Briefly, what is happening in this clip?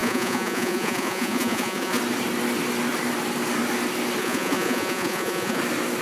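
Water flowing and splashing steadily down into a reef aquarium sump as the new-saltwater pump fills it, with a steady pump hum underneath; a noisy process.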